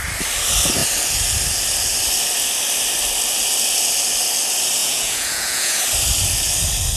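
Garden hose spray nozzle spraying water into a plastic 5-gallon bucket, filling it: a steady hiss of spray.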